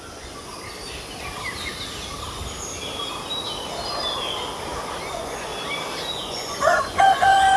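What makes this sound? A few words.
rooster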